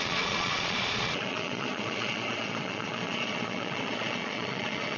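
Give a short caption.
CH-53E Super Stallion heavy helicopter running on the ground, its three turboshaft engines giving a steady whine over the loud rush of the turning rotor. The tone of the noise shifts abruptly several times.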